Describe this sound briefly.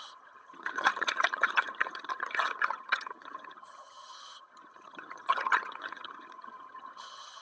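Scuba diver breathing through an open-circuit regulator underwater.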